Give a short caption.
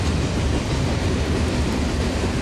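Norfolk Southern freight train rolling past: a loud, steady low rumble of car wheels on the rails.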